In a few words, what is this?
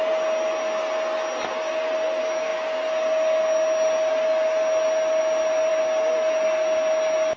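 appliance motor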